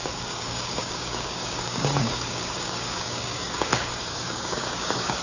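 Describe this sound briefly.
Bacon and a sausage patty sizzling in a hot skillet: a steady hiss of rendering fat with a few sharp pops and crackles.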